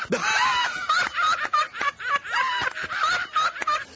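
Snickering laughter in quick, repeated bursts that run on without a break, sounding duller than the room audio around it, as if a laughter clip has been dubbed in.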